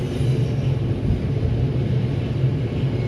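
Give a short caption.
Steady low rumble of an Odakyu Odawara Line electric train running past at the level crossing.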